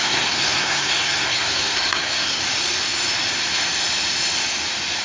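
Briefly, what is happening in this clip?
Freight train of covered hopper cars rolling past on steel wheels.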